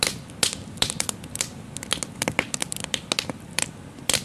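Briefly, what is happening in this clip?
Open fire crackling.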